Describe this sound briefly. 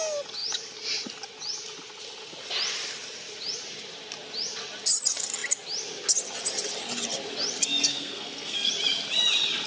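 Birds calling in the surrounding trees.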